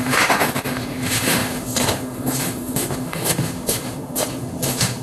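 Irregular soft clicks and rustles over a steady low hum.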